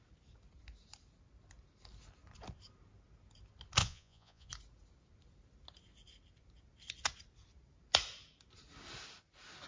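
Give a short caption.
Hands handling a soft silicone earbud case cover and a white plastic AirPods-style charging case: scattered quiet rubbing, clicks and taps, with a few sharper knocks.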